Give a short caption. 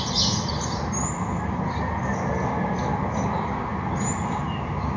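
Small birds chirping at dawn: many short, high calls throughout.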